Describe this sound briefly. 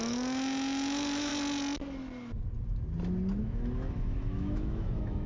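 Mercedes SLK 280 (R171) naturally aspirated V6 accelerating.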